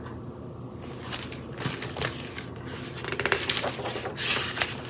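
Paper pages of a picture book rustling and crackling as the book is handled and a page is turned, with a run of small clicks partway through.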